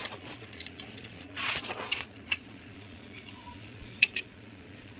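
Socket wrench undoing the rocker-arm assembly bolts on a Cummins KT1150 diesel's cylinder head, taken apart for a blown head gasket: faint metal clicks, a short rasp about two seconds in, and a pair of sharp metallic clicks a little after four seconds.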